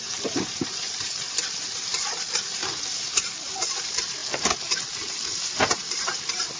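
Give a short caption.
Sliced onions sizzling in hot oil in a steel kadhai, with a steel spatula scraping and clinking against the pan at irregular intervals as they are stirred.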